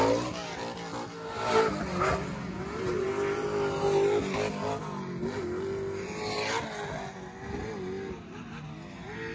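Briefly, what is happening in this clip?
Short-course off-road race trucks running practice laps on a dirt track, engines revving up and falling off again and again as they pass one after another.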